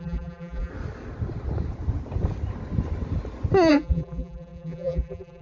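Wind buffeting a phone microphone, with a short loud voice call about three and a half seconds in that wavers and falls in pitch.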